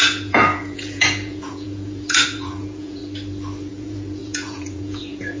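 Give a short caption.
A metal spoon clinking against a glass jug and a china plate as thick sauce is spooned out.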